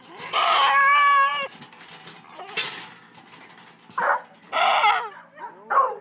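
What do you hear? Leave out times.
A goat bleating.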